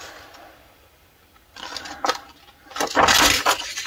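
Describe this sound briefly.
Paper instruction sheet rustling as it is handled and turned over.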